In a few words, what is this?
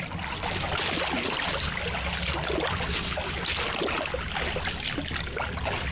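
stream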